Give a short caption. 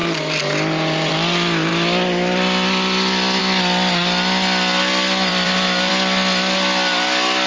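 Gas-powered edger's small engine running hard as it cuts, its pitch wavering up and down.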